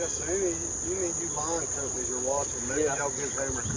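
Steady high-pitched drone of insects singing in the trees along the bank, unbroken throughout.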